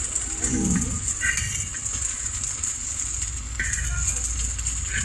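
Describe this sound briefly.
Steady sizzle of fritters deep-frying in hot oil.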